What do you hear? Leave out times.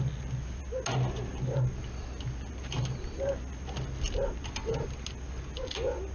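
Steel fence wire being threaded through staples on wooden brace posts: soft scraping and rattling of the wire with a few sharp clicks.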